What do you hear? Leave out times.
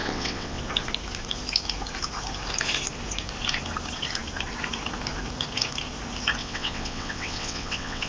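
Potato pinwheel samosas deep-frying in hot oil: steady sizzling with a dense run of small crackles and pops.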